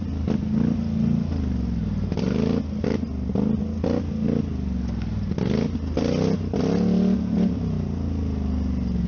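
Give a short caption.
Polaris Scrambler 4x4 ATV engine revving up and down over and over as the throttle is opened and closed, with frequent clattering knocks from the quad jolting over rough ground.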